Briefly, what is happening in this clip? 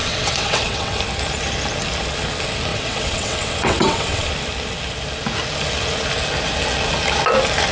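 A pot of ground beef and tomato sauce sizzling faintly as potato pieces and diced zucchini are tipped in, with a few sharp knocks. Later a spoon stirs the mixture, with many small irregular scrapes and clicks against the pot.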